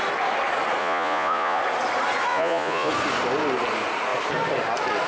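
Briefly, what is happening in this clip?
Indistinct chatter of many spectators talking at once in an ice rink, no single voice clear, at a steady level.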